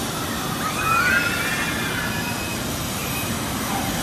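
Steady outdoor background noise around the standing Denver & Rio Grande steam locomotive No. 340, which is in steam. About a second in there is a brief high sound that sweeps up in pitch and then holds for about a second; it is the loudest moment.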